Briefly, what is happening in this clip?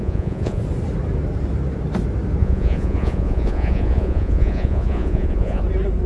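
Steady low rumble of a coach bus heard from inside the passenger cabin, under indistinct talk from passengers, with a few sharp clicks.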